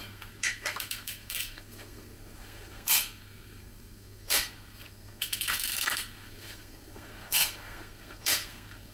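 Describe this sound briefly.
Many sharp metal clacks and snaps at irregular intervals, some ringing briefly, with a few short bursts of scraping and rattling: steel hand tools and a long lever worked against the valve springs of a Volvo D67C diesel engine's cylinder head.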